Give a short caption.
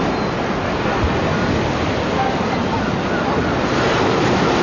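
Rough sea surf breaking in gale-force wind.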